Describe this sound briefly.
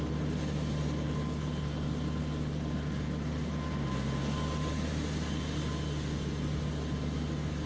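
JCB Fastrac 3190 tractor's diesel engine running steadily under load as it pulls a Vredo slot seeder through grassland at working speed.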